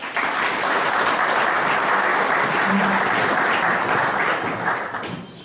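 Audience applauding, starting together and dying away after about five seconds, with a single knock near the end.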